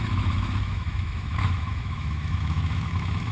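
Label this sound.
motorcycle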